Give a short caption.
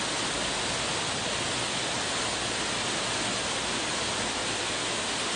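Waterfall: water pouring over rock ledges in a steady, even rush.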